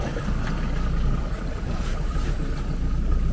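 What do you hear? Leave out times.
Low, steady rumble of a small boat's outboard motor running slowly, with two short knocks against the boat late on.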